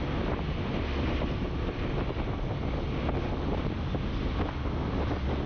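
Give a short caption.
Wind buffeting the microphone while travelling along a road, a steady noisy rush with a heavy low rumble.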